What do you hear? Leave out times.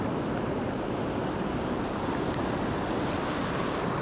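Ocean surf breaking and washing up the beach, with wind buffeting the microphone.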